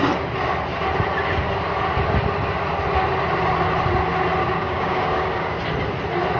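Crane running as it carries a hanging steel concrete-pipe mould: a steady mechanical rumble and rattle, with one sharp knock under half a second in.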